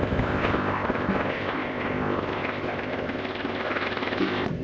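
Light helicopter running close to the ground, its rotor chopping steadily under a dense rush of rotor wash and engine noise.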